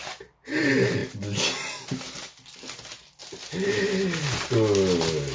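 Aluminium foil crinkling as a foil-wrapped package is unfolded by hand, with a voice sounding over the last two seconds.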